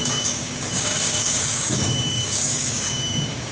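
Compressed air hissing out for about a second, from just over half a second in, as the pneumatics of a robotic welding cell work. There are a few short sharp clicks near the start and near the end, over a steady machine hum.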